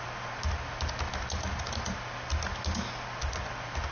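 Typing on a computer keyboard: a quick, irregular run of keystrokes starting about half a second in.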